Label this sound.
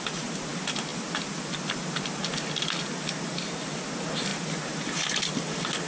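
tool housing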